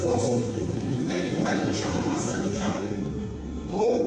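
A man speaking, talk that the transcript did not catch, over a steady low hum.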